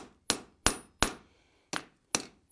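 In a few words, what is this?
hammer on anvil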